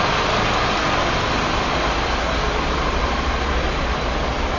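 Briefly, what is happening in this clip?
Steady rumble of motor vehicles.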